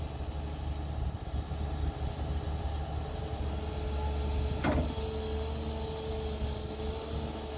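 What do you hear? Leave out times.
Cat 318M wheeled excavator running steadily while its hydraulics move the stick and bucket.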